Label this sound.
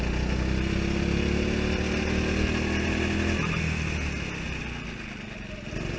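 go-kart engine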